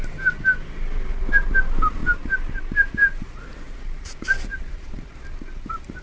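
A string of short, high-pitched chirps, about two or three a second and uneven in spacing, over a low hum, with a couple of soft knocks in the last few seconds.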